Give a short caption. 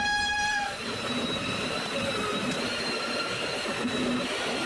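Angle grinder with a purple abrasive disc.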